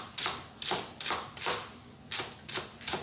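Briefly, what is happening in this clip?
Chinese cleaver chopping flowering chive stems on a cutting board.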